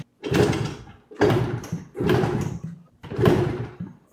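Yamaha TT-R90 dirt bike being kick-started, about one kick a second: each kick a short clatter as the small single-cylinder four-stroke turns over and dies away without catching, a sign that the engine is not yet getting what it needs to fire on its newly fitted carburettor.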